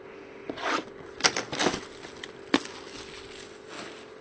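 Crinkling and tearing of plastic shrink-wrap and rustling of cardboard and paper as a sealed box of hockey cards is opened, a run of crackly rustles in the first two seconds, then a single sharp click.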